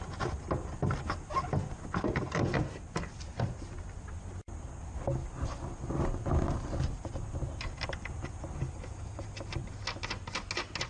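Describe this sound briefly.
Peugeot 207 plastic tail-light unit being handled and pushed into place against the car body: irregular knocks, taps and rubbing.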